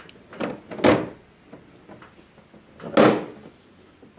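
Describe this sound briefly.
Plastic cover of a wall-mounted LG Dual Inverter AC indoor unit snapping into its clips as it is pushed into place: a series of about seven sharp clicks and knocks.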